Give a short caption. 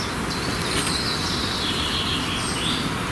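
Woodland birds singing over a steady outdoor hiss.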